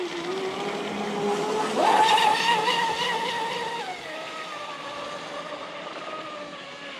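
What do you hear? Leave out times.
Traxxas M41 RC boat's 1450Kv brushless electric motor whining as it runs on the water.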